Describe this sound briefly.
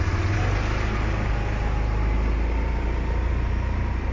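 Heavy wind rumble on the microphone of a moving motor scooter.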